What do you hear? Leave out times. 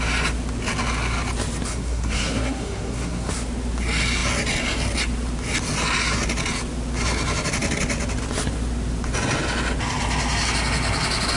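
Faber-Castell Hexo fountain pen with an extra-fine nib scratching across drawing paper in many short strokes, broken by brief pauses as the pen lifts.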